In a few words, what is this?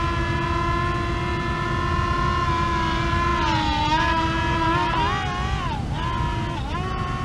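RC plane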